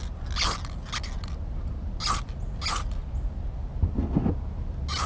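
Aerosol spray-paint can sprayed in short hissing blasts, about seven in quick succession with a pause near the middle.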